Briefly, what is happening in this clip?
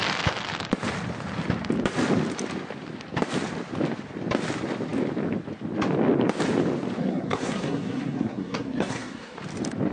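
Aerial firework shells bursting.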